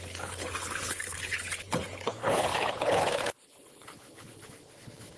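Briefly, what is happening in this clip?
Water running and sloshing around a spin mop head in its bucket, with scattered knocks from handling.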